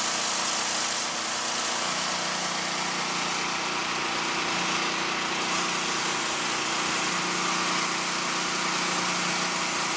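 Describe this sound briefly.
Petrol engine of a Hyundai HYW4000P 4000 psi pressure washer running steadily under load, with the hiss of high-pressure water spraying from a rotary flat-surface cleaner onto paving.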